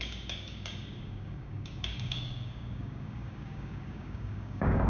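Light metallic clinks: a few quick ones with a short ring, then another cluster about two seconds in, and a louder, noisier rattle near the end.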